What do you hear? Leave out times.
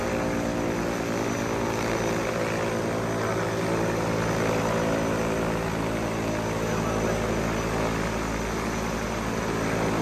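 Twin turboprop engines of a DHC-6 Twin Otter running as the aircraft taxis.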